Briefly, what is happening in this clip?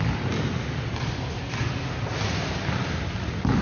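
Basketball thuds and bounces on a hard indoor court during play, with a steady low hum of the hall underneath.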